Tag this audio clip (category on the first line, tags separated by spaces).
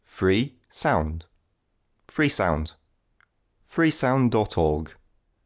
Speech > Solo speech
English France male multi-take freesound20 20s Rode